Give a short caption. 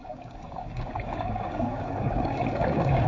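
Scuba diver breathing through a regulator underwater.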